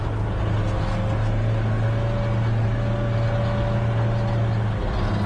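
Shatun all-terrain vehicle's engine running steadily while driving, heard from inside the cab, with a brief dip in the engine note about four and a half seconds in.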